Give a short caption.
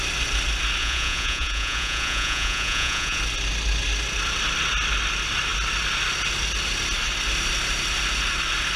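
Racing kart engine running hard at speed, heard from a camera on the kart itself, with wind rumbling over the microphone. The drone holds steady with small rises and falls in pitch as the kart goes through the corners.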